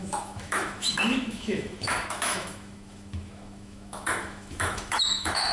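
Table tennis rally: the celluloid ball clicking off paddles and the table at about three hits a second, with a pause of about a second midway before play picks up again.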